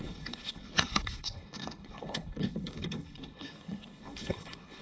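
Irregular knocks and clatter of fishing gear against the boat, the loudest about a second in, over a low rumble of wind on the microphone.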